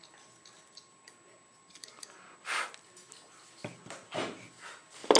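Carving knife shaving wood off a carved head in a few short scraping cuts, the loudest near the end, with light clicks as the workpiece is handled.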